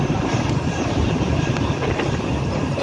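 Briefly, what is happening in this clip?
Train crossing a steel truss bridge, heard from aboard: a steady low rumble with the wheels knocking irregularly over the rails.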